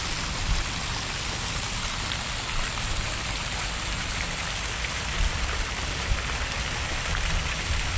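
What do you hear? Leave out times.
Fountain jets splashing into a pool: a steady hiss of falling water, with a low rumble underneath and a few faint knocks.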